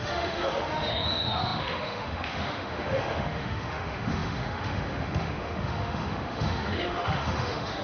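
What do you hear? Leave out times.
Basketball game play in a gym: a ball dribbling on a hardwood court amid the knocks and footfalls of players, with voices calling out, reverberant in the large hall.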